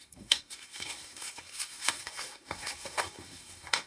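Paper rustling as a kit's instruction sheet is handled and lifted, with scattered light clicks and taps of handling, one sharper click about half a second in.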